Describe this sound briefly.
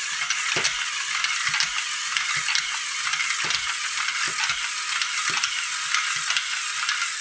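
LEGO domino-laying machine running: its electric motor and gear train whir steadily as it creeps forward.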